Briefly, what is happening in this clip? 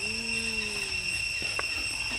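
Steady high-pitched drone of insects, several constant tones at once.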